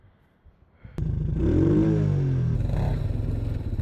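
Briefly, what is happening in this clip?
Quad bike (ATV) engine heard close up.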